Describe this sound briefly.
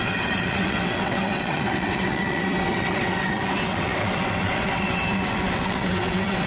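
Freight cars (tank cars and covered hoppers) rolling past close by: the steady rumble of steel wheels on rail, with faint thin high-pitched tones ringing over it. The sound holds at an even level throughout.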